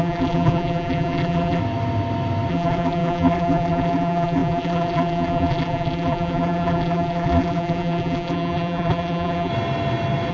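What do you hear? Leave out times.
Steady engine drone and airflow noise heard inside an aircraft cabin, with a constant hum of several steady tones.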